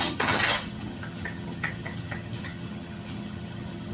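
Kitchen sounds at the stove: a brief rustle, then a handful of light clicks and clinks, over a steady low hum.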